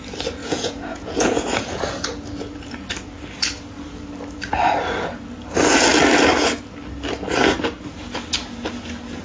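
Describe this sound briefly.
Slurping of rice noodles from spicy soup.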